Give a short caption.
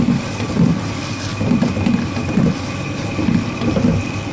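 Wooden spatula stirring and scraping beef strips, onions and peppers around a wok, working in cornflour to thicken the sauce.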